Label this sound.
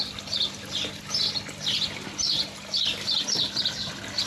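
birds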